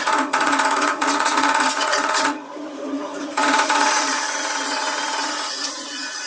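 Hand tools at work on ceramic floor tiles set in mortar: a few sharp taps, then a stretch of scraping from about three and a half seconds in, over a steady pulsing hum.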